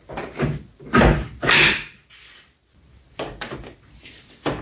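A radiator assembly and hose being handled and fitted into a car's engine bay: a series of short knocks, clunks and scrapes of plastic and metal parts, the loudest about two seconds in and a sharp knock near the end.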